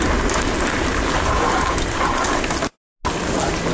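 Street ambience heard while cycling through a city lane: a steady low rumble with scattered small clicks. About three seconds in, it drops out to total silence for a split second.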